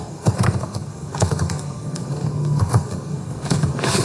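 Computer keyboard typing: slow, irregular keystrokes with gaps between them, including a short cluster about one and a half seconds in.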